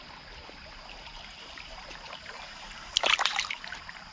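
Shallow creek water trickling over sand and gravel, with a brief splash about three seconds in as a hand dips into the water.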